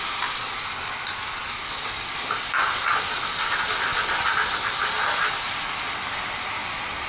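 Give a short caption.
Chilli powder and fenugreek paste sizzling in hot coconut oil in a pan, stirred with a metal spoon that scrapes and taps the pan a few times. The paste is frying until the oil separates and clears.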